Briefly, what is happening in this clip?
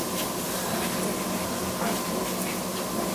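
Soft brushing and dabbing of a round watercolour brush laying paint onto damp cold-pressed watercolour paper, over a steady low hum.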